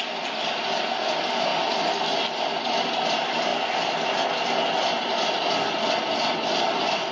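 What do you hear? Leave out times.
Vibration feeder running steadily, its under-tray vibration drive giving a constant loud hum and buzz.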